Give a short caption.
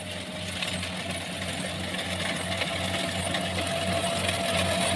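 Kubota crawler combine harvester running steadily as it cuts rice.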